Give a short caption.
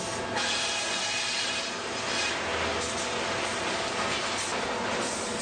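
Sawmill machinery of a Grey Series 2000 reversing belt sawbench running.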